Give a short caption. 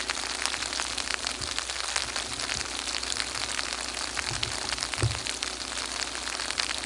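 Light rain falling outdoors: a steady hiss made of many fine drop ticks.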